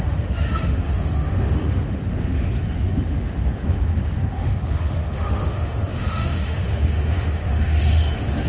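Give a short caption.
Manifest freight train rolling past: a steady low rumble of cars on the rails, with scattered short high-pitched wheel squeals and clicks.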